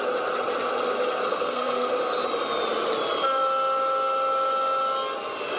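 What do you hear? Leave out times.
Steady engine sound of a radio-controlled Volvo A45G articulated dump truck model driving loaded.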